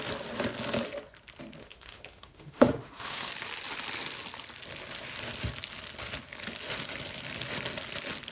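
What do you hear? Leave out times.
Plastic packaging crinkling and rustling as a plastic-wrapped mailer is pulled open and a bag of plastic lures is handled.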